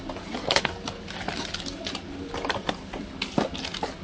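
Scattered light clicks and taps with some crinkling, the sound of small objects and packaging being handled in a small room.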